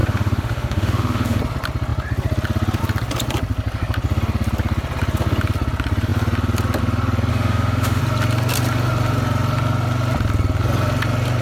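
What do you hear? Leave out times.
Honda ATV's engine running steadily at low revs as it crawls over rock and brush, with scattered crunches and clicks of the tyres and rack on stone and branches.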